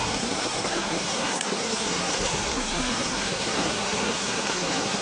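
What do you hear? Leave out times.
Water of a small creek running steadily, an even rushing babble.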